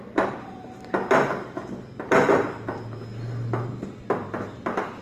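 Hands handling a clear craft sphere and a foam hat on a tiled tabletop: about half a dozen irregular knocks and clicks as the hat is pressed and fitted onto the sphere.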